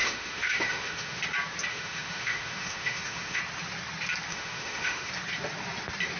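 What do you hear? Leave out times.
Rain water dripping and pattering onto wet steps and rock.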